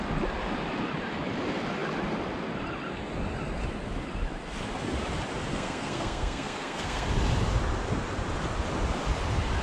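Small waves breaking and washing up a sandy beach, with wind buffeting the microphone as a low rumble that grows stronger about two thirds of the way through.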